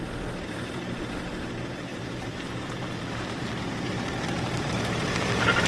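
Van engine running, heard from inside the cabin as a steady low hum that slowly grows louder. Near the end, short sharper sounds come in over it.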